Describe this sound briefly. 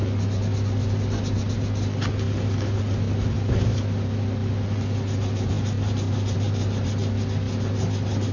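Wax crayon scratching faintly on paper as a coloring page is coloured in, with a few light knocks, over a steady low hum.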